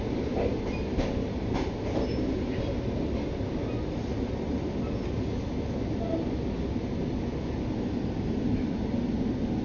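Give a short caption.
ER2R electric multiple unit heard from inside its door vestibule while running along the track: a steady loud rumble of wheels on rail with rattling.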